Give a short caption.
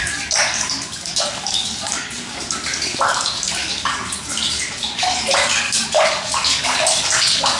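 Spring water pouring in a thin stream from a spout and splashing into the water below, a steady trickle with many small irregular splashes.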